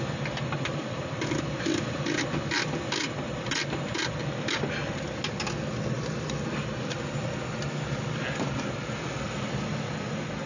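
Steady machine hum in an aircraft cockpit, with a run of about a dozen sharp clicks, roughly two a second, between about one and five seconds in, and one more click a little later.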